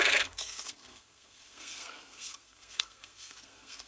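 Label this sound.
sharpening stone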